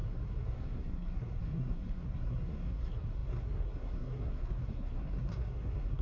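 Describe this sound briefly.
Car driving at speed.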